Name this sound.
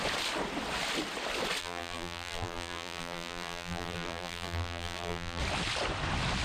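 footsteps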